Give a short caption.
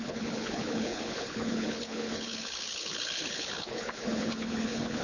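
Wood lathe spinning a silver maple box blank while a gouge hollows its inside: a steady rushing hiss of cutting.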